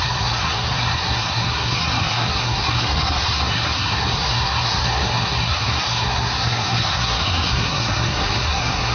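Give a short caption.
Handheld heat gun running steadily: a constant rush of blown air over a low hum, with a faint high whine. It is heating the glued-down charging flex to soften the adhesive.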